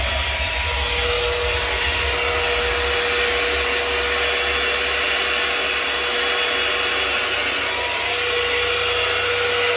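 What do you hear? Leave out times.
Handheld hairdryer running steadily, blowing wet pour paint across the canvas.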